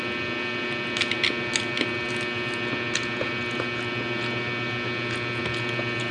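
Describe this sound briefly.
Steady electrical hum throughout.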